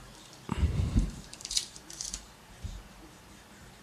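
Hands handling a foil-wrapped trading-card pack on a wooden tabletop: a few soft thumps about a second in as the pack is taken from the stack and set down, then two brief crinkles of the wrapper.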